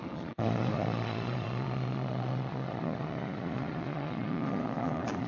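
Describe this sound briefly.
Propeller warbirds flying past: a P-51 Mustang's Rolls-Royce Merlin V12 and a radial-engined trainer in formation, their engine tones sweeping in pitch as they pass.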